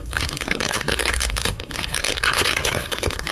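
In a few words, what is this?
plastic packaging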